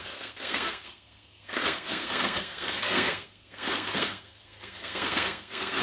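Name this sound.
balance disc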